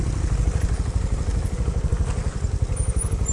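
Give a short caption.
Trials motorcycle engine running at low speed, heard close up from the rider's own bike.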